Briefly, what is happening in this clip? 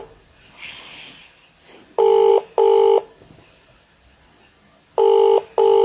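Telephone ringback tone of an outgoing call.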